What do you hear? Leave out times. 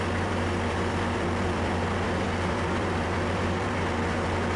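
Diesel-electric commuter locomotives idling with a steady low rumble, broken by two short sharp hisses of air.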